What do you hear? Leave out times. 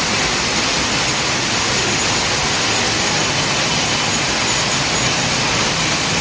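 Steady rainfall, an even hiss with no changes in it.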